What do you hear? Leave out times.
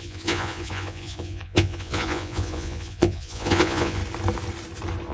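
Pink gym chalk crunching and crumbling.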